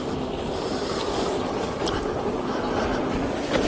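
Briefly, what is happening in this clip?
Wind and road noise from a Veteran Lynx electric unicycle rolling along a dirt trail, its tyre running over the packed dirt, with a faint steady hum.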